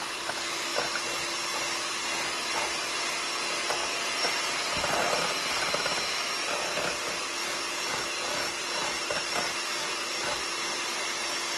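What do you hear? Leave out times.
Electric hand mixer running steadily, its beaters whipping instant coffee, sugar and hot water into foam in a ceramic bowl.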